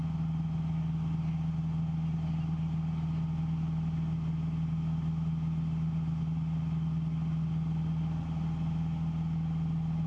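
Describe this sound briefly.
Van's RV-8 light aircraft's engine and propeller droning steadily in flight, heard from inside the cockpit as one strong, unchanging low hum.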